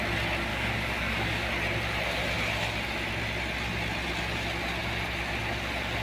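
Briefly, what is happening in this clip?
Powertrac Euro 60 tractor's diesel engine running steadily while it drives a PTO-powered crop thresher being fed dry stalks. The machinery makes a continuous drone with a regular low throb under a steady hiss.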